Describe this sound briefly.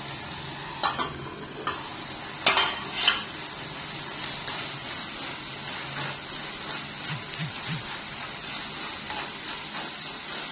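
Corn sizzling in a frying pan.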